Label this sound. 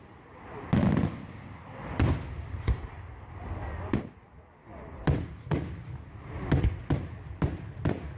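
fireworks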